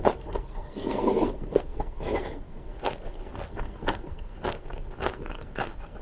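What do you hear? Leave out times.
Close-miked chewing and mouth sounds of a person eating spicy stir-fried squid and pork with glass noodles and rice: a steady run of small wet smacks and clicks.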